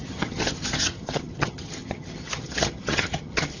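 A tarot deck being shuffled by hand: a steady run of quick, irregular card clicks and flutters.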